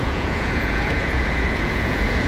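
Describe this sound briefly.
City street ambience: steady road traffic noise with people's voices in the background.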